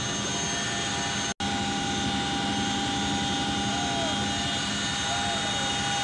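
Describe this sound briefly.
CH-47 Chinook tandem-rotor helicopter hovering low over water, a dense steady rotor and engine noise.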